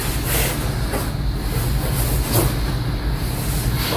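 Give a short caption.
Two grapplers rolling on foam puzzle mats: rustle and scuff of a jiu-jitsu gi and bodies shifting and pressing on the mats, with a few sharper thumps, over a steady low hum.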